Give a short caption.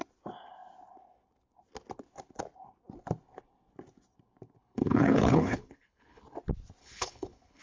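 Taped cardboard shipping case being opened by hand: the sealing tape is torn and the cardboard flaps pulled apart, with scattered rustles and small knocks.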